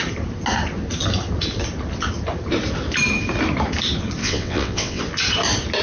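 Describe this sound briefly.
Chopsticks and spoons clinking and scraping against bowls and a pan while noodles are eaten: light, scattered clicks with a few brief louder patches.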